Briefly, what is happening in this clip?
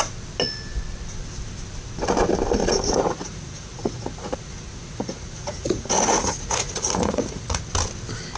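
Clicks and knocks of a coffee grinder and an espresso machine's portafilter being handled and fitted.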